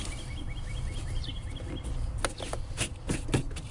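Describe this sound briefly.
A cloth rag wiping up spilled transmission fluid around the dipstick tube in a car's engine bay, with scattered sharp clicks, over a steady low rumble.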